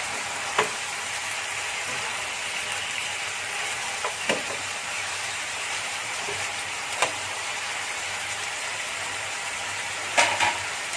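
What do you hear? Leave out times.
Chicken wings frying in a fish-sauce glaze in a nonstick pan, a steady sizzle, with about ten sharp clicks of utensils against the pan as the wings are turned.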